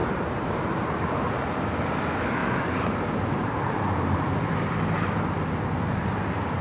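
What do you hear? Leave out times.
Freeway traffic noise: a steady rush of vehicles passing, swelling as individual cars go by.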